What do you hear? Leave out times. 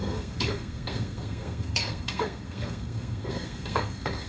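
Chopped onions sizzling in oil in a wok, stirred with a wooden spatula that scrapes and clicks against the pan at irregular intervals, with a few louder knocks.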